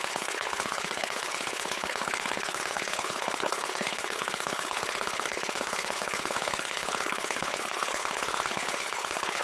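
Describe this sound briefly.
OS FS-120 Surpass single-cylinder four-stroke glow engine turning a 15x8 propeller, running with a rapid popping exhaust.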